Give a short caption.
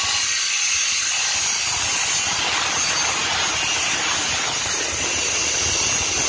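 Angle grinder with a cut-off disc cutting through the thin steel shell of an empty refrigerant cylinder: a loud, steady grinding screech.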